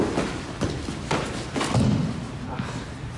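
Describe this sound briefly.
A quick series of taps and thuds from a foam-staff sparring bout, with foam staffs knocking together and feet stamping on a hardwood gym floor.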